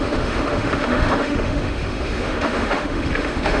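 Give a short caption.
Mountain bike descending a rough dirt and rock trail: tyres rolling over dirt and loose stones, the bike rattling over bumps, with heavy wind and rumble noise on the handlebar-mounted camera.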